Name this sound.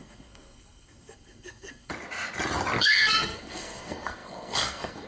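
dogs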